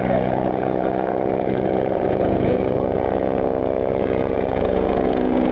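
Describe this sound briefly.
Bell 412 twin-turboshaft helicopter flying past: a steady buzzing drone of rotor and turbines.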